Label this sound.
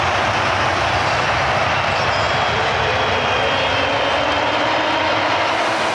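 crowd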